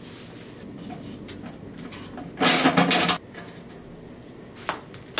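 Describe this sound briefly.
Socket ratchet undoing the 10 mm nuts on a Toyota Prius hybrid battery's metal cover.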